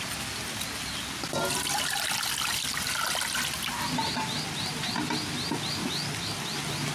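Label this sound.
pouring water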